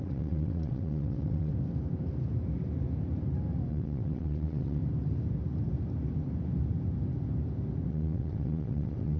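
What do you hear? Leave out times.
Airbus A350 cabin noise during the climb after takeoff: the Rolls-Royce Trent XWB engines and the air rushing past the fuselage make a loud, steady, deep rumble with a faint hum above it.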